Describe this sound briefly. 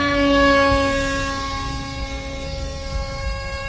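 Radio-controlled model F-117 jet in flight, its motor giving a steady whine.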